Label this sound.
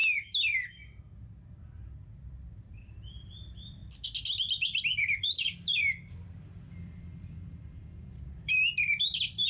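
thrush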